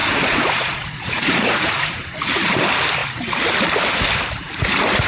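Small waves lapping against a sandy riverbank, washing in and out in swells about every second. A couple of sharp knocks near the end.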